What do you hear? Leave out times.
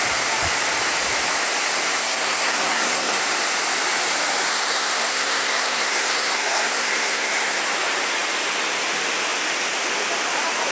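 Steady rushing of the Cascatinha Taunay waterfall, a continuous hiss of falling water.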